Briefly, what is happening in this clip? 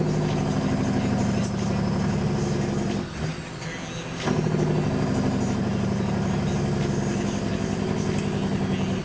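Straight-piped Caterpillar diesel in a Kenworth W900L, heard from inside the cab, pulling hard through the gears.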